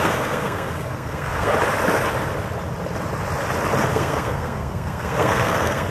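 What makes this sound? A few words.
waves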